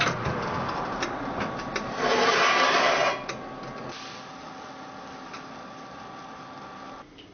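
Clicks and a loud burst of noise about one and a half seconds in as the oven and its metal baking tray are handled, then a steady oven hum with faint whining tones that stops shortly before the end.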